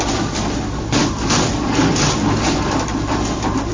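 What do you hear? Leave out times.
A fishing boat's engine runs steadily under a dense wash of water spray and splashing along the hull. Scattered sharp knocks and slaps run through it, from poles and tuna hitting the deck.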